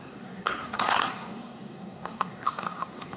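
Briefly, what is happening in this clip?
Small plastic clicks, taps and scrapes as a plug-in air freshener warmer and its glass refill bottles are handled and fitted together.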